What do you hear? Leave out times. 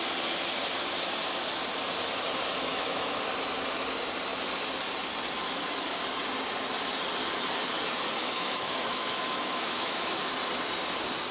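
An aluminium-profile CNC drilling-milling machine running: a steady, even machine noise, heavy in the high treble, with no breaks.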